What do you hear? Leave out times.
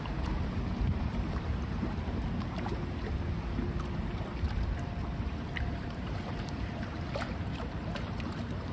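Steady wind noise buffeting the microphone over choppy lake water.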